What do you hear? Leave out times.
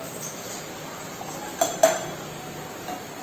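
Small bottles and a glass container clinking and tapping against a glass tabletop as they are handled.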